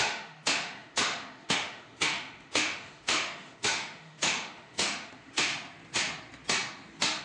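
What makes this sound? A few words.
hammer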